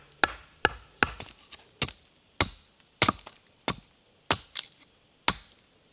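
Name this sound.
wood chisel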